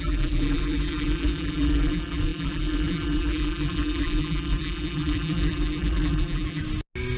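Hercules K50 RL moped's small two-stroke engine running steadily at high revs under way, with heavy wind rumble on the microphone. The engine tone rises a little at the start, cuts out for a moment near the end, and comes back at a different pitch.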